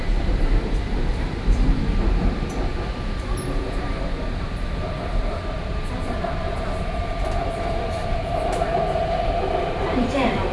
左營區祥和里, Kaohsiung City - in the MRT
Kaohsiung Mass Rapid Transit, from World Games station to Zuoying